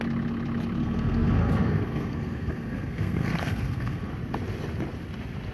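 A 4x4 off-roader's engine running under load as it forces its way through deep snow, loudest about one and a half seconds in and then slowly fading as it moves off. A few short sharp cracks and rustles come from snow-laden branches scraping along the body.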